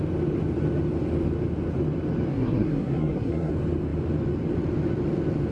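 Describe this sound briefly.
Boeing 737 jet engines running steadily during the climb after take-off, heard from inside the passenger cabin as an even, loud noise heaviest in the low end.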